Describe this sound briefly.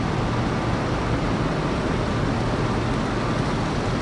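Steady city street traffic noise, with motor vehicles passing.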